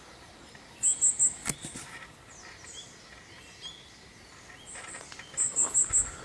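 Iriomote tit giving very high, thin call notes in quick runs: three about half a second in, then four more near five and a half seconds in.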